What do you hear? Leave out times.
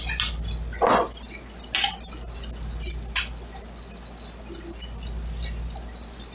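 Thick red gravy simmering in a cast-iron skillet: faint, with scattered wet pops.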